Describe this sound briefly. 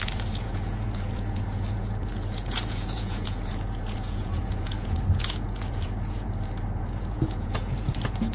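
A crispy, flaky scallion pancake (cong you bing) being pulled apart by hand.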